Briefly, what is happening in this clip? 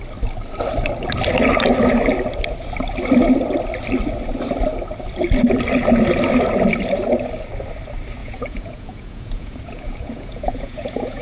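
Surf water washing and splashing around a GoPro held in shallow water.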